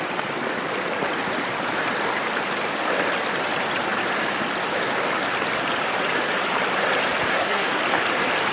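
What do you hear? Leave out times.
Steady rushing of running water, as from a hill stream.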